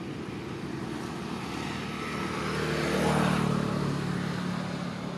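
A vehicle engine passing: a steady hum grows louder to a peak a little past the middle, then fades away.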